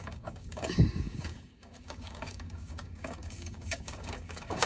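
Hard plastic parts of a facial steamer being handled and fitted together: scattered light clicks and taps, with one louder knock about a second in.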